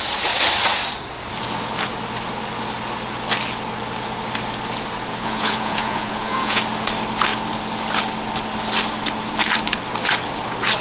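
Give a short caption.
Gloved hands pressing and patting a large mound of raw ground pork mixture, with soft squishes and scattered small clicks, over a steady electrical hum.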